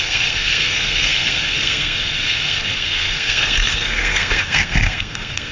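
Wind and road noise from a moving motorcycle, with the engine running underneath. There are several sharp knocks in the last two seconds.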